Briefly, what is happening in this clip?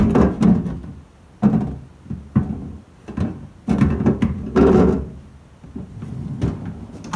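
Toshiba refrigerator's vegetable drawer slid open and later pushed shut, with plastic bags of vegetables handled inside it: a series of uneven sliding and rustling noises.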